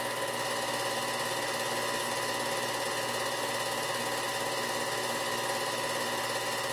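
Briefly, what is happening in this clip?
Film projector running: a steady mechanical whir with a constant hum, and a couple of faint ticks early in the reel.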